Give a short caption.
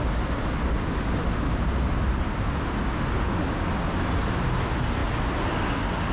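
Steady road traffic noise: the continuous rumble of engines and tyres from passing vehicles on a city street.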